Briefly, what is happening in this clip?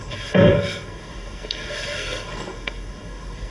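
A hand sweeping grated carrot and chopped spring onion off a wooden cutting board into a stainless-steel bowl.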